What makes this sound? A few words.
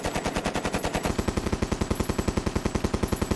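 rifle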